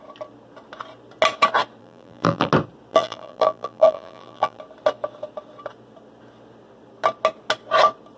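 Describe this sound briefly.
Cutlery clinking and knocking against a bowl in irregular taps, some strikes leaving a short ring.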